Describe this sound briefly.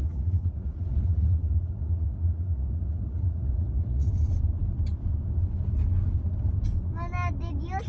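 Steady low road and engine rumble inside a moving car's cabin.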